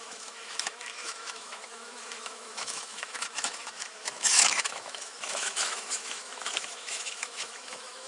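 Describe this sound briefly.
Honey bee colony humming steadily from an opened wooden hive. Scattered sharp wooden clicks and knocks come as hive frames are handled.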